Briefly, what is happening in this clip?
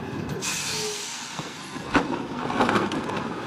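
Mack MR garbage truck's diesel engine running steadily.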